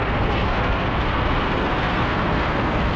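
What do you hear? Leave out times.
Wind buffeting the microphone of a camera on a moving bicycle: a loud, steady rushing and rumbling noise.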